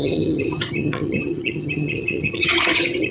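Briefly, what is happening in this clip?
Shallow water running over a concrete creek bed.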